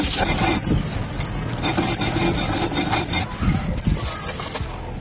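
Stone roller grinding dried red chillies and salt on a sil-batta stone slab, gritty stone-on-stone scraping strokes, with bangles on the grinder's wrist jingling as she rolls.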